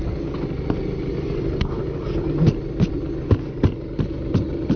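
Small scooter engine idling steadily, with a run of sharp clicks and knocks on top from about two seconds in.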